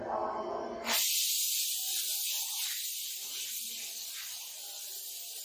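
Compressed-air spray gun hissing steadily as it sprays paint onto a wall; the hiss starts abruptly about half a second in, when the trigger is pulled.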